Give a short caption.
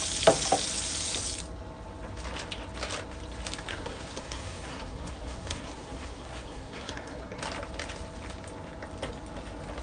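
Plastic food-storage container lids and latches clicking and knocking as they are handled and snapped shut.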